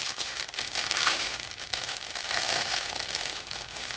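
Packaging of a pack of squish balls crinkling and crackling as it is opened by hand, loudest about a second in and again near three seconds.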